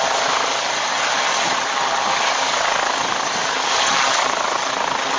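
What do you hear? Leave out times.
KUH-1 Surion utility helicopter running, its rotor noise and the whine of its twin turboshaft engines steady and loud.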